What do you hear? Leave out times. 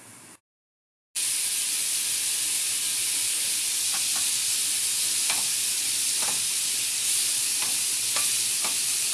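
Sliced chicken and bell peppers sizzling in a hot frying pan with a steady hiss, a wooden spatula ticking and scraping against the pan as they are stirred. The sound comes in two long stretches separated by brief silent cuts.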